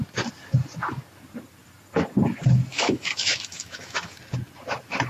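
Handling noise from a cardboard box with foam packing as parts are lifted out: scattered rustling and light clicks, with one sharper knock about two and a half seconds in.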